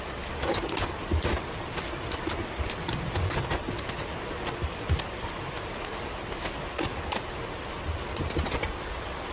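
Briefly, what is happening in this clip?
Small wooden jigsaw puzzle pieces clicking and clacking against the tabletop and each other as hands pick them up, set them down and fit them together.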